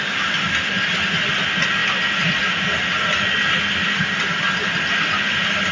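Computerized jacquard flat knitting machines running on a sweater knitting floor: a steady mechanical hiss and rumble with a faint constant whine.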